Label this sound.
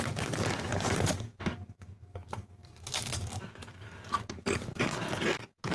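chip bag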